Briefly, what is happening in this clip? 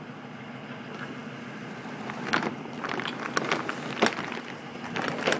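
The Ford E-450's 6.0 L Power Stroke diesel V8 idling steadily.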